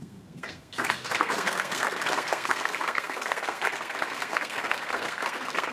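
Audience applauding: a roomful of people clapping, starting about half a second in after a brief lull and going on steadily.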